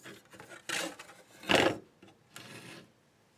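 A circuit board in a plastic frame being turned and slid across a concrete floor: three short scrapes, the middle one loudest.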